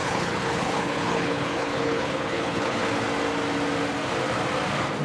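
Dodge Power Wagon pickup's engine running hard under load as it pulls a weight-transfer sled. Its note falls away near the end as the pull ends.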